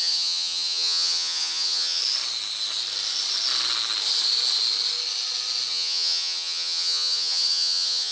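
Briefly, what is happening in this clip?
Makita GA5030 angle grinder with a disc running against a steel mower blade in a vise, stripping off stuck grass and rust.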